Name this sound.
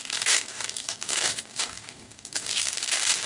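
card pack wrapper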